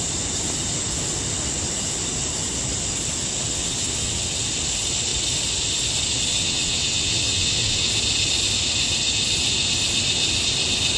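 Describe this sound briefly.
Chorus of insects: a steady high buzzing.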